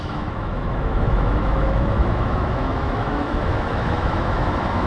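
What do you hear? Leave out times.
Scania R580's V8 diesel engine running at low speed, its pitch slowly rising and falling as the truck and trailer manoeuvre to turn around, with a few brief sharp hisses scattered through.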